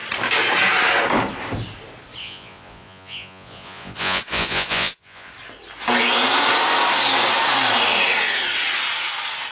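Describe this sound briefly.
Handheld biscuit (plate) joiner cutting slots into the edge of 3/4-inch melamine board: several short runs of the motor and blade, with sharp clicks and knocks between them.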